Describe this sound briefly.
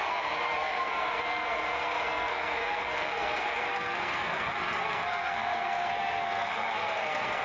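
Crowd noise in an indoor arena: a steady, dense din of many voices.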